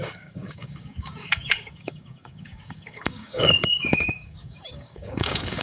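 Dry grass and twigs of a bird's nest rustling and clicking against a phone pushed into it, with the densest rustle near the end. Several short, high chirps come between about three and five seconds in, the last one the loudest, over a steady high-pitched whine.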